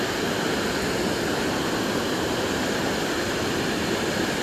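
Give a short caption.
Steady rush of water pouring over a low weir dam.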